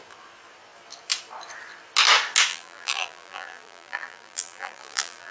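Utility knife blade and tweezers scraping and clicking against the plastic bottom cover of a laptop while prying up a sticker: a few short, sharp clicks and scrapes at irregular intervals.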